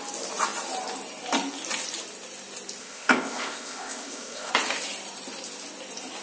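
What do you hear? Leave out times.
Wooden spatula scraping and knocking against a nonstick kadai as masala gravy is spooned over boiled eggs, with the gravy sizzling faintly as it simmers.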